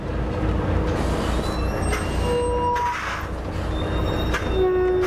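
Poultry transport lorry's engine running low and steady, with a few short, high squeals about two and four and a half seconds in.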